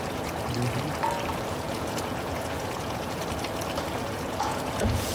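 Food bubbling and sizzling steadily in a pan on the stove, with a few light utensil knocks about half a second in and near the end.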